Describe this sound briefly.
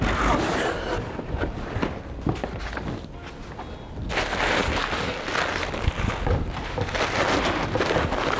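Packaging being handled as an underwater camera dome port is unboxed: a cardboard box opened and plastic wrapping rustling and crinkling, with many small sharp crackles.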